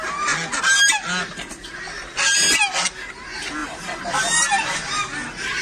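Domestic geese honking, a string of repeated calls with the loudest about halfway through. The honking is aggressive: a goose is advancing on the person filming.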